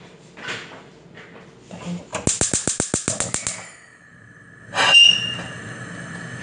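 Gas hob's electric igniter clicking about ten times in quick succession, roughly eight clicks a second, as the burner is lit. A loud sharp knock follows about five seconds in, then a steady hiss as the lit burner runs.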